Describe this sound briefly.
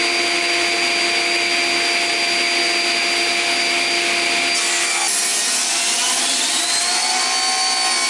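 Thickness planer running as a board feeds through.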